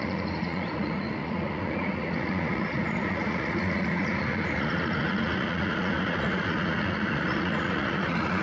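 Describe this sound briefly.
The diesel engine of an inland tanker barge drones steadily under a broad rushing, whooshing noise, and both grow steadily louder as the ship approaches and draws level.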